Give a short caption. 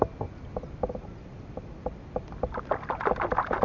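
Scattered light clicks and knocks.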